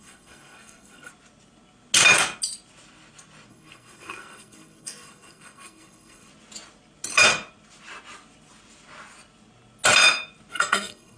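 Dishes and cutlery clattering in a kitchen sink during washing-up. There are three loud clatters a few seconds apart, faint clinks between them, and a quick run of lighter clinks near the end.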